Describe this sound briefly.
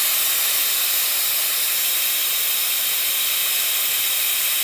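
Air rushing out of a tire valve as the tire is aired down for off-road driving.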